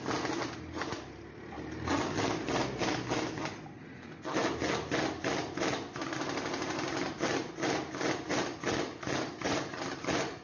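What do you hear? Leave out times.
Pneumatic impact wrench hammering in a series of bursts, some long and some short, as it runs the lug bolts of a car wheel tight while the wheel is refitted.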